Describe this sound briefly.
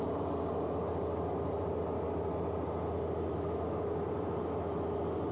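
Link-Belt mobile crane's engine running steadily while hoisting a suspended load.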